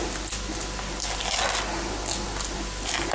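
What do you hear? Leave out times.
Metal spoon scooping soft minced-meat filling out of a mixing bowl and setting it in dollops on rolled-out pasta dough: faint wet squishes.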